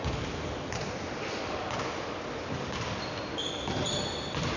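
Basketballs bouncing on a hardwood court in a large sports hall, irregular thuds at about one every half second to second from several balls. High sneaker squeaks on the court floor come in near the end.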